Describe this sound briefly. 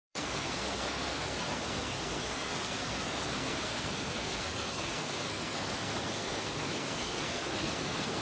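Heavy rain pouring down in a thunderstorm: a dense hiss full of close, crackling drop impacts.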